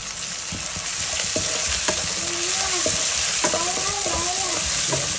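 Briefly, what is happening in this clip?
Chopped onions and green chillies sizzling in hot oil in a nonstick kadai, stirred with a wooden spatula that knocks and scrapes against the pan now and then.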